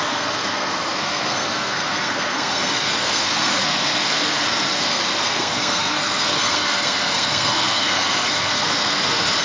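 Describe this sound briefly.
Quartz-slab production line machinery running steadily, with a constant mid-pitched hum. A few short noisy bursts rise over it.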